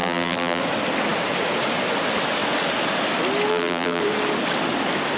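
Shallow beach surf washing over sand at the water's edge: a steady, unbroken rush of moving water.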